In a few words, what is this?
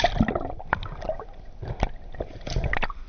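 water splashing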